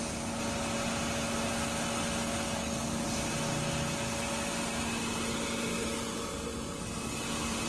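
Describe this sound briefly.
Concrete mixer truck's diesel engine running at steady raised revs with an even drone.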